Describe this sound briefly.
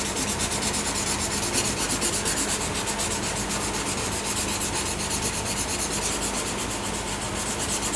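Felt-tip marker tip scribbling on paper in quick back-and-forth scratchy strokes, colouring in a filled shape, over a faint steady hum.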